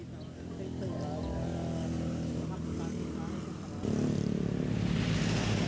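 Road traffic passing close by: a vehicle engine runs steadily, then it gets suddenly louder about four seconds in as a vehicle goes past.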